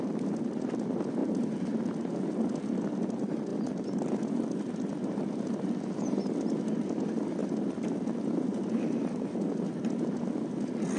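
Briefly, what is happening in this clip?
Bicycle rolling along an asphalt road: a steady rush of tyre and wind noise on the microphone.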